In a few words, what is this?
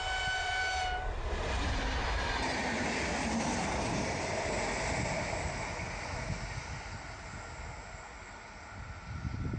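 train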